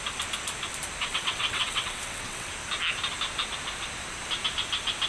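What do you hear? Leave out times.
Frogs calling.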